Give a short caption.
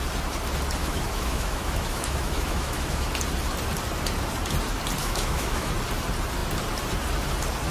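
Torrential rain hitting a car's roof and windshield, heard from inside the car as a dense, steady hiss with countless sharp drop hits over a constant low rumble.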